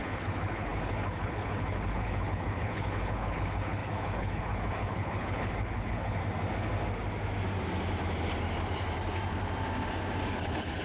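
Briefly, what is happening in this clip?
A consist of diesel-electric locomotives running past close by: a deep engine drone and the rolling noise of wheels on rails.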